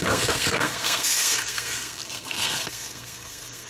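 Handling noise at a workbench: a quick run of knocks and clicks as the clamped plastic armrest is handled, then two short hisses as glue is squeezed from the bottle along the crack, and a single sharp click about three seconds in.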